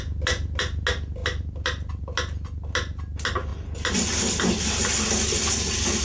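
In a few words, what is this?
knife chopping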